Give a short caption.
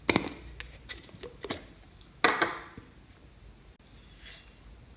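Hard plastic Minion-shaped bottle handled and its screw cap twisted, giving several sharp clicks and knocks at irregular intervals.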